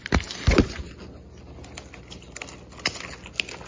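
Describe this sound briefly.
Blue homemade slime being squeezed and pulled by hand in a plastic bowl: irregular small clicks and crackles.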